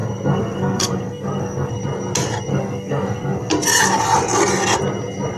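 Rasping, rubbing noise with a few sharp clicks and a brief hissy scrape about three and a half seconds in, over a steady low hum.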